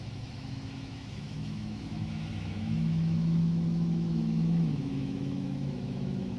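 Cars driving along a rain-soaked street: a steady hiss of rain and tyres on wet pavement, with a low engine drone that grows louder in the middle and then fades.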